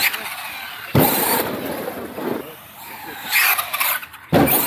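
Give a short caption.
Brushless electric RC truck driving over dirt jumps: bursts of motor and drivetrain whine as the throttle is worked.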